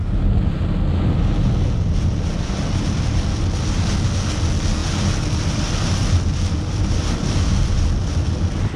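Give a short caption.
A car driving through torrential rain, heard from inside the cabin: a steady low rumble of tyres on the flooded road, with the hiss of rain and spray.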